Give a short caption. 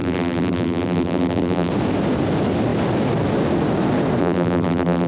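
Yamaha FZ1 motorcycle's inline-four engine running steadily at high road speed, about 165 km/h, under heavy wind rushing over the microphone. The wind noise is louder than the engine note.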